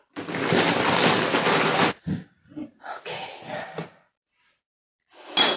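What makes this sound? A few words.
plastic packet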